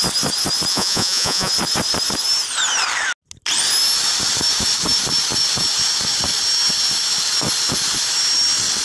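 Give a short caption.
Handheld angle grinder with a flap disc running, sanding a PVC-pipe knife handle, with a steady high whine.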